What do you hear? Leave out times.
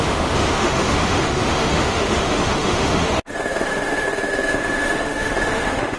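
Helicopter in flight heard from inside the cabin: loud, steady noise of rotor and engine.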